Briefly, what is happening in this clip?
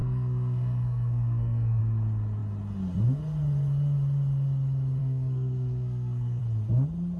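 Acura TL's six-speed manual J32 V6 pulling at full throttle, heard from inside the cabin.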